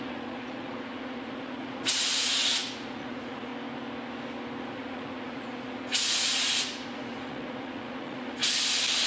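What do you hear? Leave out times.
Gravity-feed paint spray gun loaded with 2K high-build primer, triggered in five short bursts of hiss.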